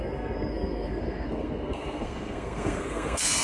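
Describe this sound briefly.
WAP-4 electric locomotive running with a steady low hum and rumble.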